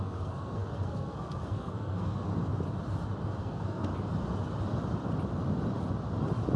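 Steady low rumble of wind buffeting the microphone, with no distinct event standing out.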